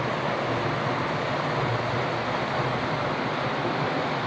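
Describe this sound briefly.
Shallow river rushing steadily over rocks in small rapids, a continuous even wash of water.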